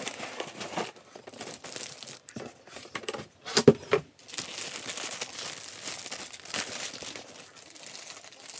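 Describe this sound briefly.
Plastic wrapping crinkling and tearing as a new laptop bag is unwrapped by hand, in irregular rustles.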